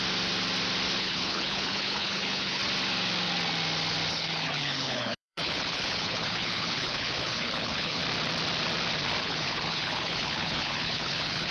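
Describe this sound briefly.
Nitromethane-burning supercharged Top Fuel Hemi engine running at a pit warm-up, extremely loud and distorting the microphone. Its pitch holds steady.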